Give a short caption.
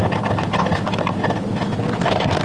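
Irregular light clicks and taps of a screwdriver and the plastic speaker housing being handled while screws are taken out of a small display circuit board.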